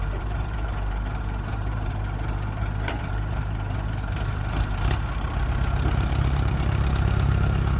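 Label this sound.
tractor engine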